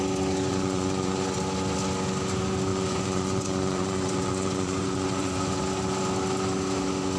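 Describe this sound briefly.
Motor-driven groundnut (peanut) cleaning machine running steadily with a constant hum, separating soil and debris from the peanuts.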